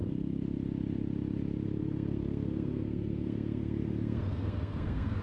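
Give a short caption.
Motorcycle engine running steadily while under way, heard from the bike itself.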